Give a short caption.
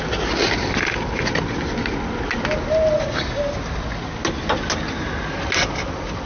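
Scattered sharp metallic clinks and knocks of tools and parts being handled at a car's clutch bellhousing and gearbox, over a low steady hum.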